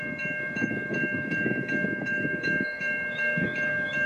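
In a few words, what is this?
crossing bell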